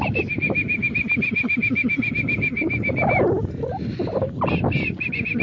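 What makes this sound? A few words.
bird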